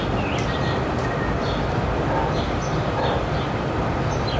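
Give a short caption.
Outdoor ambience: short, irregular bird chirps over a steady low background hum.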